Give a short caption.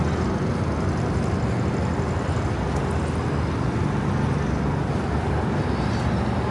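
Steady city street traffic.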